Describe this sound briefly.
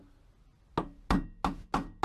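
Ball-peen hammer tapping an 11/32 socket to drive a new miniature ball bearing (4 × 11 × 4 mm) into a quadcopter motor, in quick bursts of light taps with pauses between.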